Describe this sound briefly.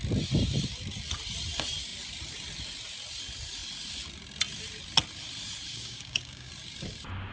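A BMX bike being ridden.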